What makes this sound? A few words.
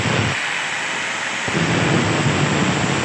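angle grinder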